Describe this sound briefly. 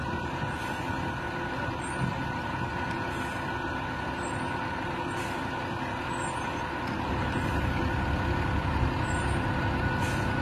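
Diesel engines of heavy military trucks running as their cables pull an overturned armoured personnel carrier back onto its tracks, with a steady high-pitched whine over them.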